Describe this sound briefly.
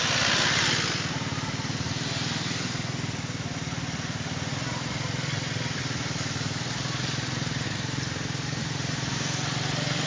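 Road traffic close by: a steady low engine rumble from buses, cars and motorcycles idling and passing.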